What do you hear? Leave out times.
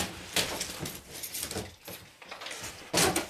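Cardboard box flaps being handled: rustling, scraping and knocking of cardboard.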